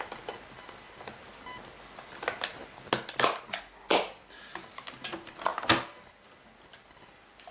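Hard plastic clicks and knocks as the rear wheels and hubcaps of a Kirby G4 vacuum are handled and fitted. A scatter of sharp clicks, thickest in the middle, with the loudest knock about two-thirds of the way in.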